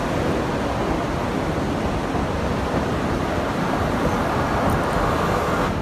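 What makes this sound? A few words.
steam locomotive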